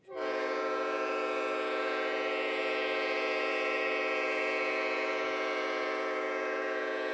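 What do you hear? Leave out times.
Nathan P5A five-chime locomotive air horn, an old cast one, blowing one long continuous chord of steady tones, fed from a 20-gallon air tank at 120 PSI that drains with no compressor running.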